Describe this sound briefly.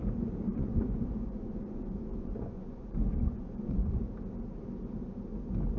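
Steady low rumble of a car driving, engine and tyre noise heard from inside the cabin through the dash cam's microphone.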